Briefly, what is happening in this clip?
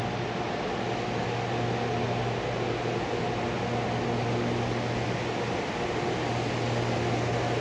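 Class 92 electric locomotive drawing slowly into the platform: a steady electric hum with one strong low tone and several fainter higher ones, growing slightly louder as it nears.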